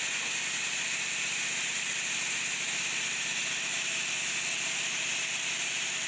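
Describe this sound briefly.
Sawmill bandsaw running and ripping a teak slab lengthwise into boards: a loud, steady machine noise with the blade's cutting sound, which shifts several times as the wood is fed through.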